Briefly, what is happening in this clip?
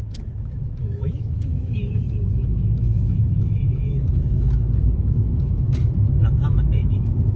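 Steady low rumble of road and engine noise inside a moving car's cabin, with indistinct voices at times.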